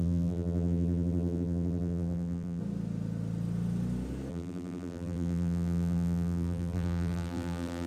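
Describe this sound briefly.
BMW E36 328i's 2.8-litre M52 inline-six running at idle just after start-up, on a freshly flashed ECU tune with its mass airflow sensor unplugged, through a catless exhaust with a single muffler. The engine note holds steady but shifts in pitch a few times.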